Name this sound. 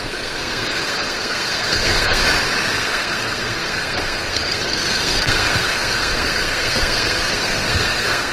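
river rapids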